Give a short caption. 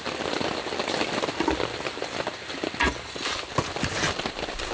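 Steady rain falling on a camping tarp, with a few sharp knocks and taps scattered through it.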